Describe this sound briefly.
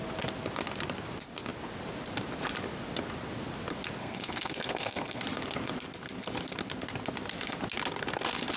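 Clear plastic bags holding plastic model-kit runners crinkling and rustling as they are handled and turned over, in irregular spells with many sharp clicks.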